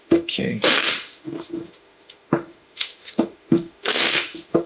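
An oracle card deck being shuffled by hand: a run of short taps and slaps of cards, with two longer rustling bursts about a second in and about four seconds in.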